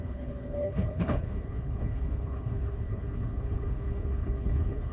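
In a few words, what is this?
locomotive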